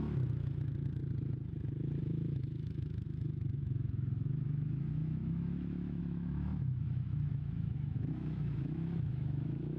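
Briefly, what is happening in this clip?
Quad bike (ATV) engines running and revving up and down over and over as the quads ride around.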